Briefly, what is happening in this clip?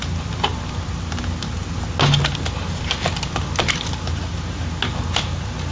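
Scattered small clicks and taps of hands working on a laptop's motherboard and its plastic ribbon-cable connectors.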